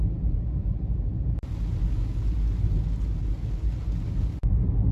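Road noise inside a car driving in the rain: a steady low rumble from the tyres on the wet road with a hiss of spray and rain. The sound changes abruptly twice, about one and a half seconds in and a little after four and a half seconds.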